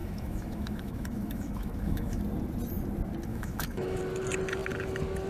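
Small metallic clicks and light rattles of parts being handled and fitted inside an engine's distributor, over a low rumble. A steady hum with a few held tones comes in about three and a half seconds in.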